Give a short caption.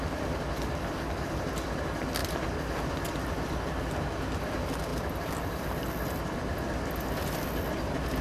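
Union Pacific Big Boy 4014's steam whistle sounding a chord of several notes.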